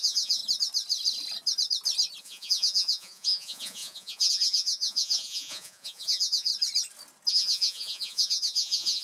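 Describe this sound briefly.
Norwich canary singing.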